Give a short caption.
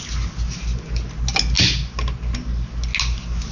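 Scattered small clicks and taps of hand tools and a lighter being handled while an alcohol lamp is lit.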